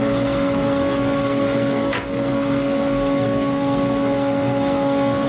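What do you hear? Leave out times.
Laguna 14BX bandsaw running with a steady hum.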